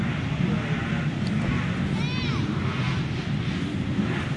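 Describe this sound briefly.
A steady low engine drone, with faint voices in the background.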